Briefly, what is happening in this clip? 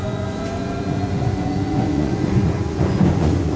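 Busan Metro Line 1 1000-series subway train heard from inside the car.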